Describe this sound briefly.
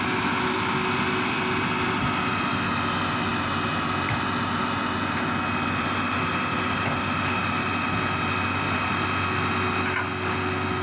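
Heavy mining dump truck's diesel engine running at high revs with a steady whine while its hydraulic hoist tips the loaded bed.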